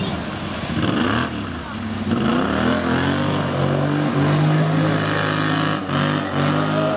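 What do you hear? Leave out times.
Kawasaki Brute Force ATV engine revving up and down repeatedly as it drives through a creek, with water splashing from the tyres.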